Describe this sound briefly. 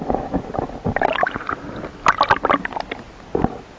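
Water sloshing and gurgling around a camera microphone dipped in and out of shallow lake water. Irregular splashes come in bursts.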